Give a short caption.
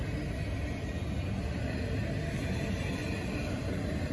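Double-stack intermodal freight train's loaded container well cars rolling past, a steady, loud noise of steel wheels running on the rails.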